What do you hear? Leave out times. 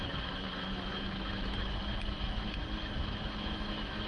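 Electric bikes riding along.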